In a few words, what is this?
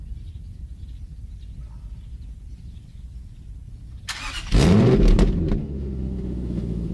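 car engine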